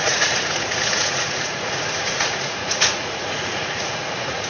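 Cardboard box and plastic pouch of scalloped potato mix rustling and crinkling as the box is opened and the pouch pulled out, over a steady hiss. A few sharp crackles, the loudest about three seconds in.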